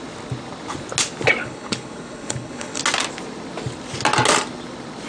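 Small hard-plastic model-kit parts being handled, with a scattering of sharp clicks and snaps as pieces are worked off the runner and pressed together. The loudest clicks come near the middle and near the end.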